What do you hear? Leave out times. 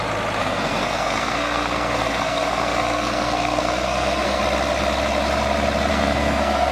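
John Deere 7810 tractor's six-cylinder diesel engine working steadily under load while pulling a reversible plough, growing louder as the tractor comes up close.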